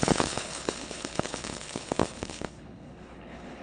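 MIG welding arc crackling as a bead is run along a joint on a wrought iron handrail, cutting off suddenly about two-thirds of the way through when the trigger is released.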